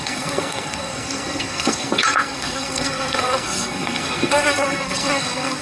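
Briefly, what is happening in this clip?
A fly buzzing near the microphone, its pitch wavering. It is joined by scattered clicks from handling bamboo skewers against a metal tray.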